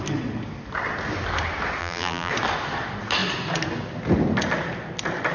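Table tennis balls clicking at irregular intervals as they strike tables and bats, echoing in a large hall over a background murmur.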